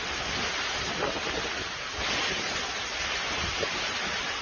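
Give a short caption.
Super typhoon winds blowing hard through heavy rain, rising and falling in gusts, with the wind buffeting the microphone.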